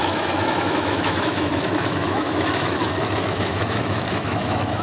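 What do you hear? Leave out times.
A pack of dirt-track modified race cars running together at low speed, a steady, loud rumble of many engines as the field rolls around under caution and lines up for a restart.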